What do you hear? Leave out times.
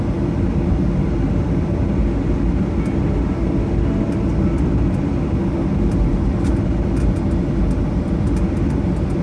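Airliner cabin noise as the plane taxis after landing: a steady low rumble from the engines and the rolling aircraft, unchanging throughout.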